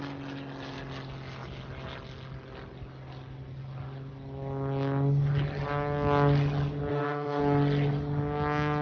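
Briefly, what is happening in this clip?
Small aerobatic propeller plane's engine and propeller running hard through stunt manoeuvres. The engine note rises and falls in pitch and loudness in about five swells as the plane climbs, dives and passes.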